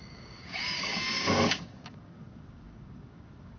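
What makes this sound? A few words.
cordless drill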